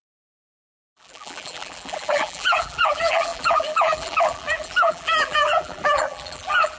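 Beagles baying in a quick run of high yelps, two or three a second, starting a second or two in and stopping near the end. It is the hunting cry of rabbit beagles working a track.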